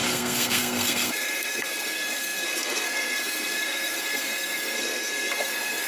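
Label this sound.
electrical hum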